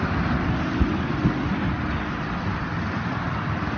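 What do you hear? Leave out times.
A distant engine running steadily under a low outdoor rumble.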